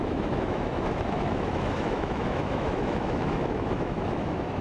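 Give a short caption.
Heavy wind buffeting on the camera's microphone while riding a Yamaha motorcycle at speed, with the bike's engine running steadily underneath.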